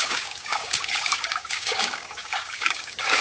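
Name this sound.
water splashing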